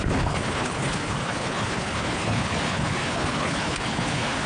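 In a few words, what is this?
waterfall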